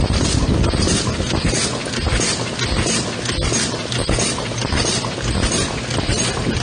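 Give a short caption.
LF 90 paper cup forming machine running.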